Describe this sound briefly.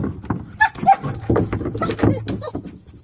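A puppy's claws scrabbling and clattering on wooden deck boards while it noses and mouths a turtle, the hard shell knocking against the boards.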